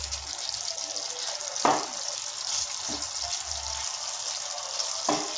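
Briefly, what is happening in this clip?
Thick curd-and-spice gravy sizzling and bubbling in a pan over low heat, a steady hiss.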